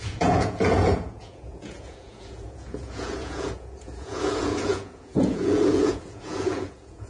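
A silicone spatula scrapes and rubs against a baking dish as meringue is spread over a tart. Two louder knocks or scrapes come about half a second and a second in, then softer scraping.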